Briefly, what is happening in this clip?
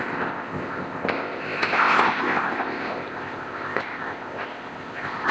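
Ice hockey play at close range: skate blades scraping the ice under a steady rink din, broken by repeated sharp cracks of sticks and puck striking.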